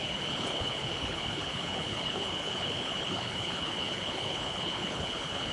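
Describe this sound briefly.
Mountain stream running over rocks and small cascades, a steady rushing noise.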